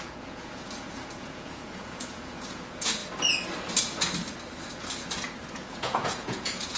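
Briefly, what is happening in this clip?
Vizsla puppies at play on a blanket among toys: scuffling and light knocks.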